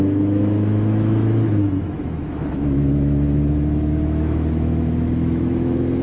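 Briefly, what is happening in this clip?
A 1968 BMW 1600's 1.6-litre four-cylinder engine heard from inside the cabin as the car accelerates through the gears of its four-speed manual.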